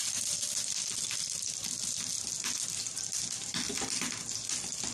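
Malunggay and egg omelet sizzling in a frying pan on a gas burner: a steady frying hiss scattered with small crackles and pops.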